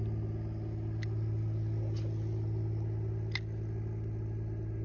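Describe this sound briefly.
A steady low mechanical hum, a deep drone with several fainter steady tones above it.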